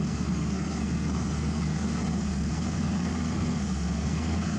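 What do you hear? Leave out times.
Pindad Excava 200 excavator's Deutz six-cylinder diesel engine running steadily under load.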